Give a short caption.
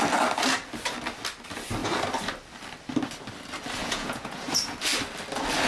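A cardboard box being handled and turned over on carpet.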